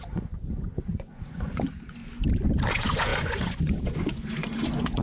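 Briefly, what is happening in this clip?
Water sloshing around a muskie held beside the boat's hull.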